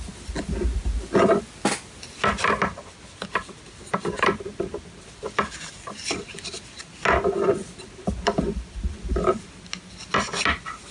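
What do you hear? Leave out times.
Wooden knitting needles tapping and yarn rubbing along them as yarn-over and knit stitches are worked, in irregular short clicks and rustles.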